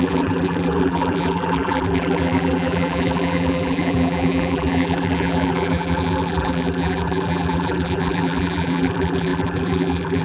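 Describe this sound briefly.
Palesse GS12 combine harvester running under load while harvesting barley.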